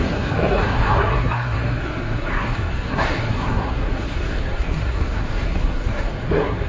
三民區港東里, Kaohsiung City - Traditional Market
Walking through the traditional market